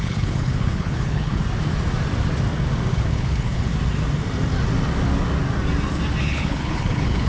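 Motor scooters running slowly past through a crowded street market, a steady low engine rumble mixed with the background chatter of shoppers and vendors.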